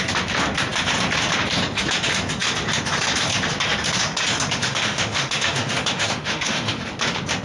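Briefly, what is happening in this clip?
Hooves of several horses walking across a footbridge deck, a dense, continuous run of hoof strikes.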